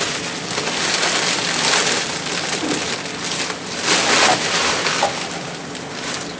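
Bubble wrap crinkling and rustling as it is unwrapped and pulled off a plant, with a louder burst of crinkling about four seconds in.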